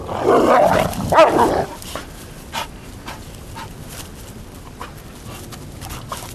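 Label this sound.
dog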